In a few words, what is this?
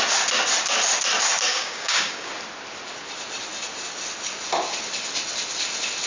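brush scrubbing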